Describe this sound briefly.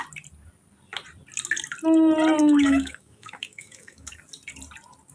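Water dripping and trickling from a cupped hand onto a wet baby monkey in a bath, faint scattered drips and small splashes.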